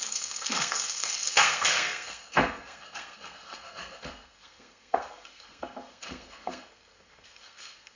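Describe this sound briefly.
A sea bass fillet sizzling steadily in a frying pan as it is lifted with a spatula.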